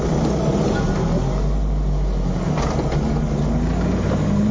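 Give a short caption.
Off-road 4x4's engine running under load, its revs stepping up and down as it drives over a rough dirt trail, with knocks and rattles from the body and suspension over the bumps. Heard from inside the caged cockpit.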